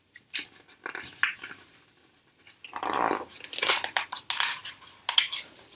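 Pages of a picture book being turned by hand: paper rustling and crackling, with a few soft crackles about half a second in, then a longer rustle and a run of crisp crackles in the second half.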